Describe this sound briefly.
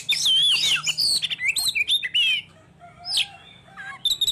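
Oriental magpie-robin singing loudly, an almost unbroken run of fast, varied phrases that slide up and down in pitch, with one short lull late on.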